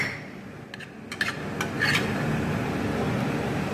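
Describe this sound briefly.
Slotted spatula scraping and clicking against a frying pan, a few irregular scrapes and knocks as the last of the scrambled egg is pushed out, over a steady low hum.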